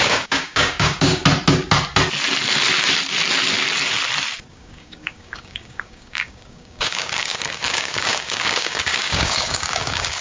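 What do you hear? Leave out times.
Close-up food-preparation sounds: liquid pouring and dripping into a glass bowl.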